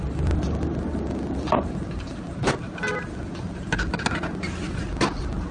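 A few sharp clicks and knocks as a glass bottle and a plastic cup are handled on a tabletop, the loudest about two seconds in, over a steady low background rumble.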